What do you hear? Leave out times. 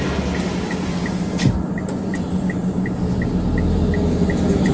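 Street traffic heard from inside a waiting car's cabin: a steady engine hum, with vehicles driving past.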